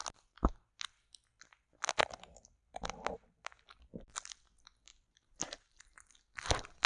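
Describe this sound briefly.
Close, crisp crunching and crackling from metal tweezers and an extractor tool picking and scraping at small fake-pimple props resting on bubble wrap.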